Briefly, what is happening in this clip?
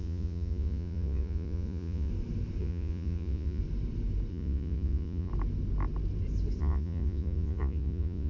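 Road noise heard inside a moving car on a wet road: a steady low rumble of engine and tyres.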